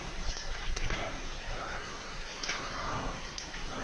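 A few faint, scattered clicks of a computer mouse over quiet room tone.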